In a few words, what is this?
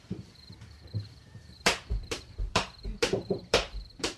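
banging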